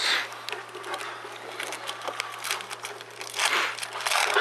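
Foil wrapper of a Topps Chrome baseball card pack crinkling and tearing open, with a louder rip near the end.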